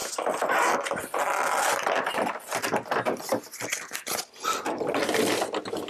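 Plastic blister packaging crinkling and rustling as it is handled, with many small clicks and knocks, while small plastic balls are worked free of it.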